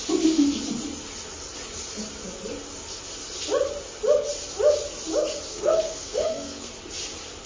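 Shower water spraying with a steady hiss, with a run of six short falling voice-like notes, about two a second, a little past the middle.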